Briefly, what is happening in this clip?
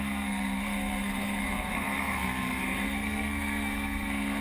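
Triumph Daytona 675 inline-three racing engine heard from onboard at speed, its pitch rising and falling with throttle and gear changes through the corners.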